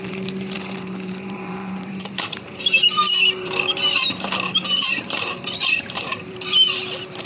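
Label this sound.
footsteps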